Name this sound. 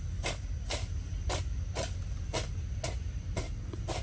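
knocking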